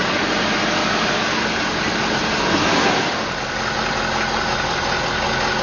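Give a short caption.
Ford F550's 6.7-litre Power Stroke turbo diesel V8 running steadily.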